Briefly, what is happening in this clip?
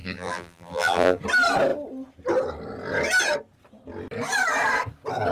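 Young pig squealing and grunting while it is grabbed and held, an alarm at being handled.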